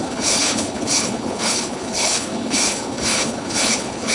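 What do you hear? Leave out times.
Gillette Psycho Tech safety razor with a Derby Extra blade scraping through lathered beard stubble in short strokes.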